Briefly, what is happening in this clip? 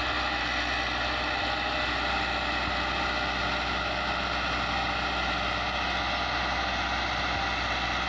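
Farm tractor's diesel engine running steadily under load as it pulls a ridging implement through tilled soil.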